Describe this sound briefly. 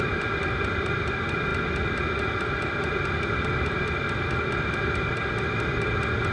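Vevor diesel air heater running steadily. The blower fan gives an even whine made of several steady tones, over a low rumble.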